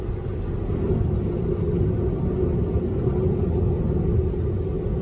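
Steady low road and tyre rumble heard inside the cabin of a moving Tesla electric car.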